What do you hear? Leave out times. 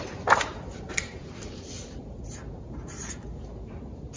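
A marker writing on a sheet of paper on a glass tabletop, a run of short scratchy strokes.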